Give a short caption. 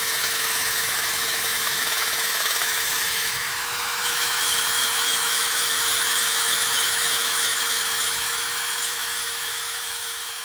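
Corded electric drill spinning a wire wheel brush against a rusty steel engine fan blade, stripping the rust: a steady scraping rasp over the drill motor's whine.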